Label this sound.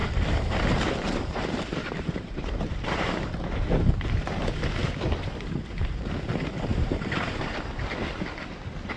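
skiing wind noise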